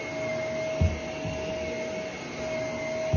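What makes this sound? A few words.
vacuum cleaner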